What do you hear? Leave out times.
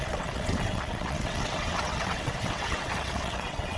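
Steady low rumble of a moving road vehicle heard from on board.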